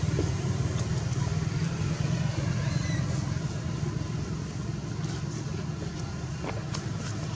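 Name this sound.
traffic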